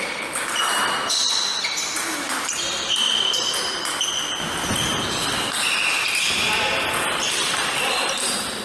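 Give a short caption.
Table tennis ball being hit back and forth in rallies: short pinging knocks of the celluloid ball off the rubber bats and the table, with voices in the hall behind.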